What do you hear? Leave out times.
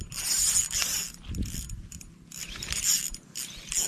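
Fishing reel being cranked, its gears whirring and clicking in short uneven strokes as a hooked toman (giant snakehead) is reeled in.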